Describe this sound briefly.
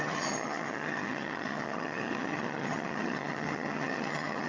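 Florida East Coast Railway freight train's cars rolling steadily past, a continuous rumble of wheels on rail.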